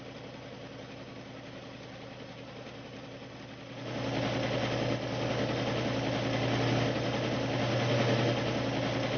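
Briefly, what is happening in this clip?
Sears Craftsman piston air compressor running steadily, its pump giving a low, even mechanical hum.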